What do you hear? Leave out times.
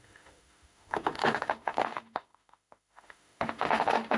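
A car tyre rolling over and crushing brittle things: a blister pack of gumballs, a pile of dry spaghetti and a row of lollipops.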